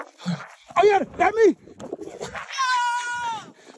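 A person's voice without words: two short shouts, then a long high-pitched squeal held for about a second near the end, dropping in pitch as it stops.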